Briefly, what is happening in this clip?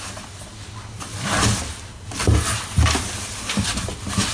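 Kittens playing in a cardboard box: irregular knocks, bumps and scratches of paws and claws on the cardboard.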